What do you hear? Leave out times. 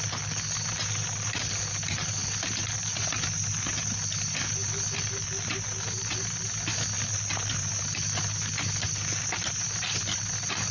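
Two hand hoes chopping into grassy soil.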